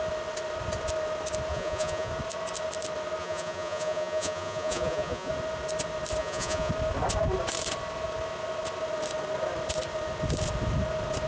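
Lakoni arc welding machine humming with a steady whine, while the electrode holder and its cables are handled, making scattered sharp clicks and small clatters. There is a short scraping rush about seven and a half seconds in and a low rumble about ten and a half seconds in.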